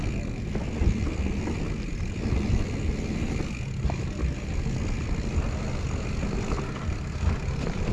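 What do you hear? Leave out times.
Wind rushing over the microphone and knobby tyres rolling on a damp dirt trail as a 2021 Giant Trance X 29 3 full-suspension mountain bike descends, with clicks and knocks from the bike over bumps.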